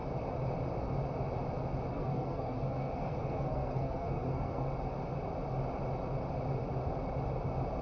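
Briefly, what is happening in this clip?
Airflow of an indoor vertical wind tunnel running at flying speed: a steady rush of air with a low hum underneath.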